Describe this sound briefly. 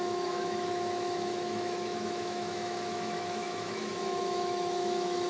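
Shop-built CNC router running: the spindle has just spun up to a steady high whine, heard over the drone of the vacuum hold-down system.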